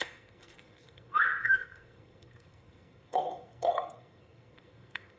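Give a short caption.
Indian ringneck parakeet giving a series of short whistled calls with a wavering, warbling pitch.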